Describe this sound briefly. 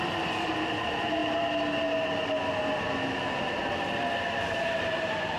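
Kuroshio limited express electric train pulling in and slowing at the platform.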